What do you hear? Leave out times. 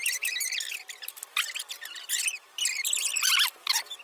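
Toothbrush bristles scrubbing a wet plastic keycap from a Dell KB216 keyboard in soapy water, rubbing and squeaking in short, irregular strokes.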